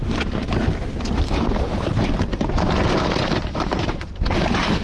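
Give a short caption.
Cardboard boxes and plastic packaging rustling, crinkling and scraping as they are handled and shifted in a dumpster, with many irregular knocks and thuds.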